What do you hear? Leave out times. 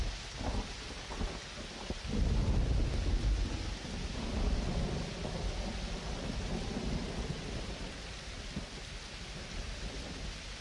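Steady rain with rolling thunder.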